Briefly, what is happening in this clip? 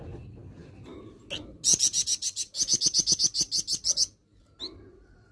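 Caged flamboyan songbird singing its harsh call.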